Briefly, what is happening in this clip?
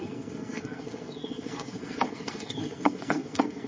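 Sharp clicks and light knocks as small fish and shrimp are shaken out of a ring net into a plastic crate.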